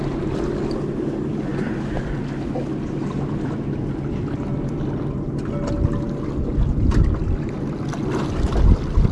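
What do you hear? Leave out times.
Wind buffeting the microphone, gusting louder a few times, over water washing against the jetty rocks and a faint steady low hum.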